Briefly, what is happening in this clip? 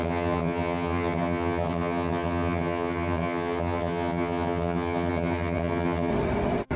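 Steady loud roar of machine-like background noise.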